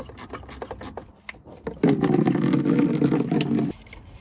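A few light clicks as the radiator's drain plug is worked loose, then coolant pouring into a plastic bucket for about two seconds, starting and stopping abruptly.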